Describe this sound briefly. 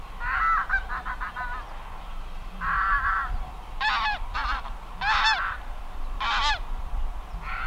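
A flock of geese flying over, honking: about a dozen scattered, separate honks over a steady low rumble.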